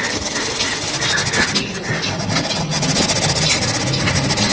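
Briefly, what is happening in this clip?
Green crayon rubbed back and forth on paper, colouring in a band of a drawing with steady strokes.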